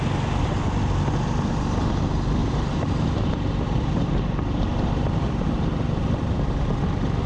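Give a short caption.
Royal Enfield Classic's single-cylinder engine and exhaust running steadily at highway cruising speed, heard from the handlebars with wind rush over the microphone.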